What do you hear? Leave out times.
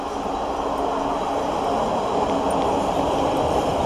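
Passenger train in motion: steady, loud running noise with a faint steady hum underneath, heard just after a brief break.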